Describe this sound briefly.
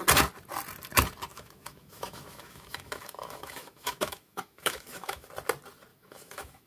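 Plastic shrink wrap being torn and crinkled off a cardboard trading-card box.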